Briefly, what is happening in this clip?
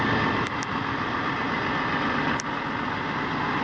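Diesel engines of parked semi trucks idling close by: a loud, steady drone with a scatter of faint clicks.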